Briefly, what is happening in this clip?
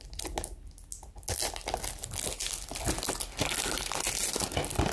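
Cellophane shrink-wrap being picked at and torn off a plastic Blu-ray case, crinkling and tearing.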